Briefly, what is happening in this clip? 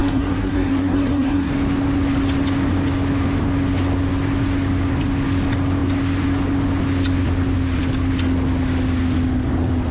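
Small outboard motor driving an inflatable boat.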